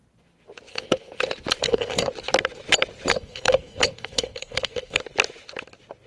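Sharp clicks coming about three a second, with scraping and rustling between them, from a camera strapped to a moving dog. The clicks start about half a second in and stop about five and a half seconds in.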